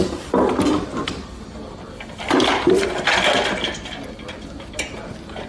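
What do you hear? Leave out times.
Stainless steel dog bowls clanking and rattling as a Labrador puppy steps about in them, with ice cubes clinking in the water bowl.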